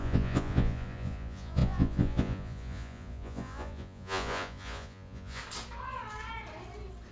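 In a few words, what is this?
soap mold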